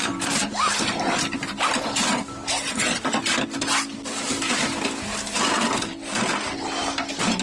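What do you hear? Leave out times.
Wooden sticks and a small metal tent wood stove and its stand knocking and clattering as they are handled and set down, a string of sharp irregular knocks.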